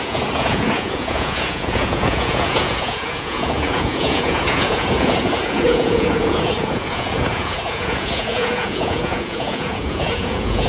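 Freight train wagons rolling past, their wheels clattering over the rails in a steady clickety-clack.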